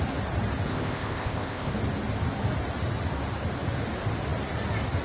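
Heavy rain pouring down steadily: a loud, even hiss with a strong deep rumble under it.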